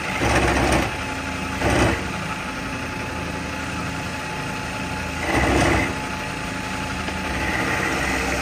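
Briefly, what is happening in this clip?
Machine-tool motor running steadily, with repeated short, louder surges of metal cutting.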